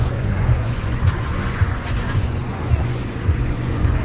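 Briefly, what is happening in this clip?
Wind buffeting the camera microphone, a steady low rumble, with faint voices of people nearby.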